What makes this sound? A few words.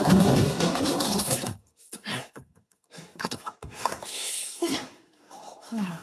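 hamster wheel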